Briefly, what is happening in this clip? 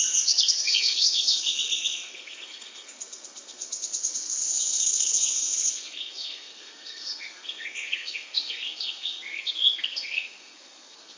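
A dense chorus of birdsong, many chirps and trills overlapping, swelling and fading several times.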